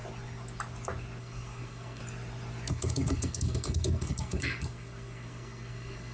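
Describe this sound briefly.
Computer keyboard being typed on.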